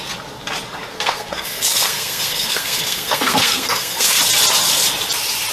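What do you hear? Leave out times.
A few light knocks and clinks.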